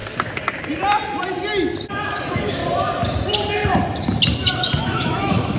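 A basketball bouncing repeatedly on a hardwood court in an echoing gym, with background voices of players and spectators.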